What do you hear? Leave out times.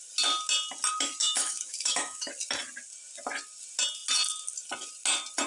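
Garlic cloves being stirred as they sauté in oil in a stainless steel pan: a light, steady sizzle under frequent irregular scrapes and clinks of the stirrer against the metal, some of which ring briefly.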